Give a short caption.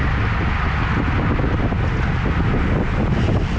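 Steady, loud wind noise rushing over the microphone of a camera mounted on a road bike riding at about 25 mph, with road noise from the tyres underneath.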